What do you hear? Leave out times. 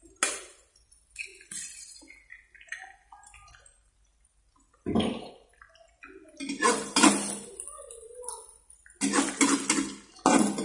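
A chicken egg knocked and cracked into a wok of frying quail eggs, with a few scattered scrapes.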